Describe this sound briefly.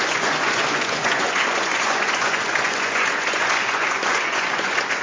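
Audience applauding.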